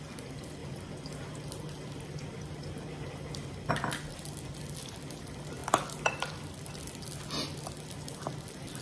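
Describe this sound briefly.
Bakwan (vegetable fritter) batter being stirred and mixed in a bowl, the utensil clinking and knocking against the bowl now and then, over a steady kitchen hiss and hum.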